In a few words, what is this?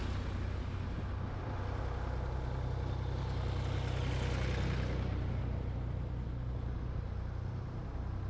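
tractor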